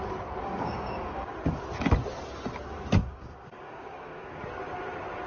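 Cadillac CT5's trunk lid opening from a key-fob press: a steady motor hum with a few sharp knocks, the hum stopping a little past halfway.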